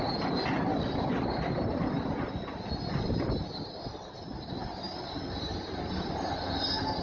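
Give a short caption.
Tracked heavy construction machinery working: steel crawler tracks squealing and clanking over the steady running of a diesel engine. The high squeals come and go throughout.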